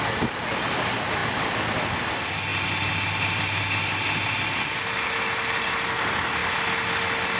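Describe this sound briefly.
Traffic noise at a roadside, with vehicles and heavy engines running throughout.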